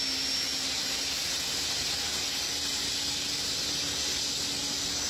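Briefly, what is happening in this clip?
Air ambulance helicopter running up on the pad before take-off.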